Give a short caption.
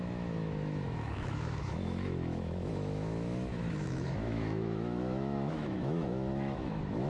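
450cc single-cylinder four-stroke supermoto race bike engine heard onboard at race pace. It revs up and down quickly through a run of tight corners.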